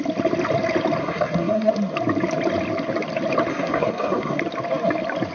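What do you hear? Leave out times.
Scuba diver breathing through a regulator underwater.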